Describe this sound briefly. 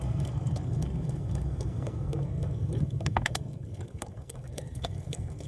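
Water pouring and glugging out of an upturned plastic bottle into a plastic water bowl, with scattered small clicks and crackles.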